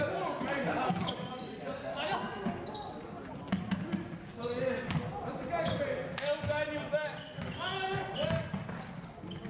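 Basketball bouncing on a sports-hall floor during play, with players' and spectators' voices calling across the echoing hall.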